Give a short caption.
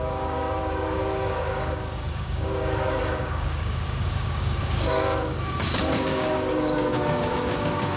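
Freight train's diesel locomotive sounding its horn in several blasts as it approaches.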